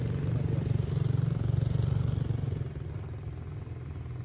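Small motorbike engine running close by, a steady low rumble that is louder for about the first three seconds and then eases off a little.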